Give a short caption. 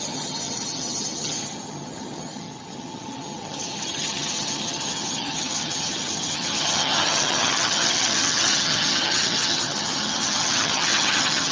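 A pressure washer's motor and pump running steadily.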